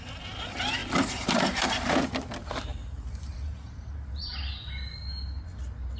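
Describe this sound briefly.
Songbirds chirping in short calls with quick pitch glides over a steady low rumble.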